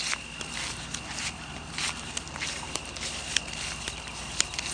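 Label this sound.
footsteps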